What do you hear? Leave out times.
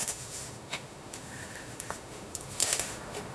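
Plastic cap of a bottle of Aleene's Original Tacky Glue being twisted and worked open by hand.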